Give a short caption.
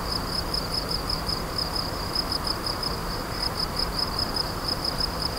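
Insect stridulating in a continuous high-pitched trill of rapid pulses that never stops.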